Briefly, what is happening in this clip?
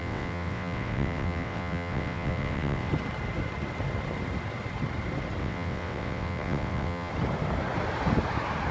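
Steady rush of wind and road noise from travelling along a highway.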